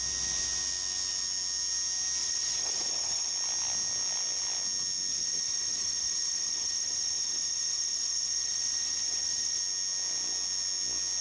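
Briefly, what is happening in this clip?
RC helicopter's motor and rotor running steadily, heard from its onboard camera as a loud, constant high-pitched whine.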